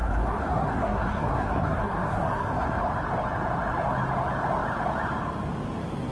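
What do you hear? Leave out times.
The film's soundtrack fading out.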